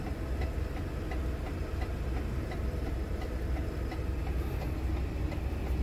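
Heavy truck's diesel engine idling steadily with a deep rumble and a faint, regular ticking.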